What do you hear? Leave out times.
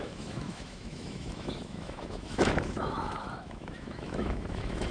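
Outdoor ambience of wind rumbling on a phone microphone, with indistinct voices.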